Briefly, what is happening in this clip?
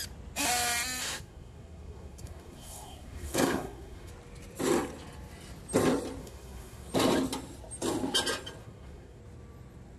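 Plastic strapping being handled and pulled around a wooden cable reel, with repeated sharp clicks and knocks.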